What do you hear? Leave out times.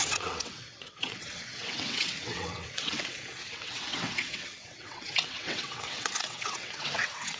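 Raw sugarcane being chewed close to the microphone: irregular crunching and cracking of the fibrous stalk mixed with wet sucking of the juice.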